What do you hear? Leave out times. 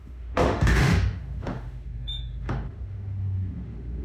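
Wet clay slammed and pressed down onto a tabletop while it is being wedged: heavy dull thuds at irregular intervals, a dozen or so, several coming in quick runs of two or three.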